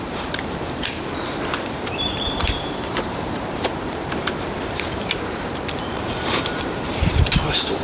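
Honeysuckle being snipped and stripped off a freshly cut hazel stick with a hand pruner: scattered sharp clicks and snaps, a few seconds apart, with some low handling thumps near the end.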